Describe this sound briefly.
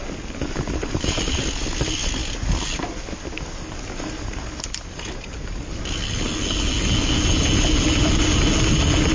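Trek Fuel EX full-suspension mountain bike riding fast down dirt singletrack, heard from a camera on the bike or rider. Wind rumbles on the microphone and the tyres rumble over dirt and roots, with the bike rattling and knocking over bumps.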